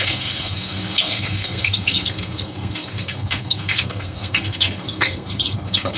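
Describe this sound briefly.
Pork cheek frying in hot oil in a pan: a steady sizzle dotted with crackles and spatters.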